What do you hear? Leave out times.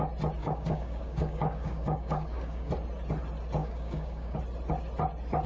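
A knife cutting carrot into very fine julienne on a wooden cutting board.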